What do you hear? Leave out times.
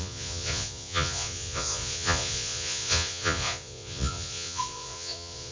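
Wooden spatula stirring and scraping shredded chicken and onion around a wok as they sizzle, a steady hiss broken by sharp scrapes and taps against the pan.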